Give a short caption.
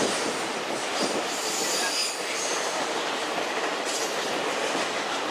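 Norfolk Southern manifest freight cars rolling past on curved track: a steady rumble and clatter of steel wheels on rail, with short high-pitched wheel squeals now and then.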